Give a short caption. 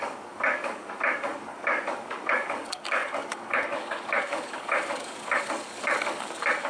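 Hydraulic floor jack being pumped by its long handle.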